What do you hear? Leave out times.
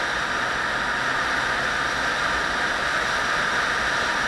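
Steady rushing of wind and road noise on a camera fixed to a vehicle moving along a narrow tarmac road.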